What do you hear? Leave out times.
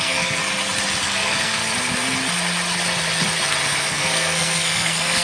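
Spiced onion-and-chili curry base with a little water bubbling and sizzling hard in a wok: a steady crackling hiss.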